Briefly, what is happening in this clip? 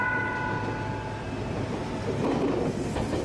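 Meitetsu 1700 series electric train passing through the station, its wheels clattering over the rail joints.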